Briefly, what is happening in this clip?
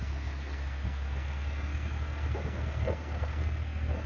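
Long-tail boat engine running steadily under way, with wind buffeting the microphone.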